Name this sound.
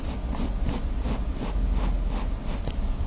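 drawing on paper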